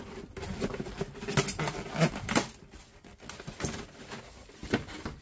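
Packaging being handled while an RV air conditioner's interior control panel is pulled out of its shipping box: irregular clicks, knocks and rustles, the loudest about one to two seconds in.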